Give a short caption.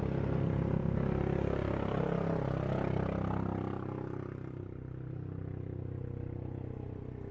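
Boeing 737 jet engines at takeoff power, a loud continuous rumble with a steady low drone.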